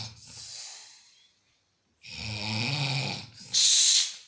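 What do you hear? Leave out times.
A man snoring.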